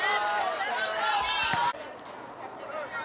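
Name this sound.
shouting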